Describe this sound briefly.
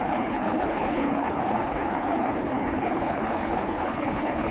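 Keihan 800 series electric train running through the subway tunnel, heard from the cab: a steady rumble of wheels and running gear on the rails.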